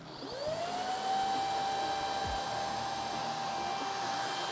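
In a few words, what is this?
vacuum cleaner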